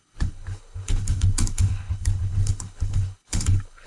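Typing on a computer keyboard: a fast, uneven run of keystrokes starting about half a second in.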